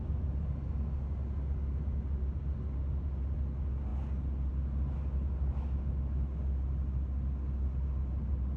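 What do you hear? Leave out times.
Newly built 1600 cc air-cooled VW flat-four in a Baja Bug running steadily at road speed, a low, even drone mixed with road noise heard from inside the car.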